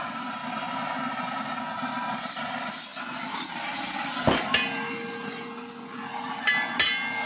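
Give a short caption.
Hand-held gas blowtorch burning steadily with its flame played into the open end of a cut-down steel gas bottle, a continuous rushing hiss.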